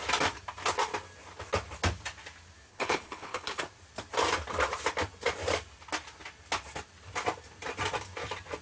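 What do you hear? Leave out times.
Plastic cassette tape cases clicking and clattering against each other in quick irregular handfuls as they are taken from a cardboard box and slid onto shelves.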